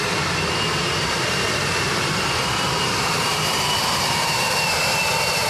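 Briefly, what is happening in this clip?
Modified pulling tractor's turbine engine at full power under load, pitch climbing.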